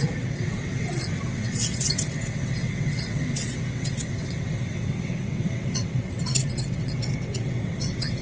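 Miniature stainless-steel toy spoons, forks and tongs clinking lightly as they are set down and arranged on a hard surface: small, sharp metal clicks in irregular clusters.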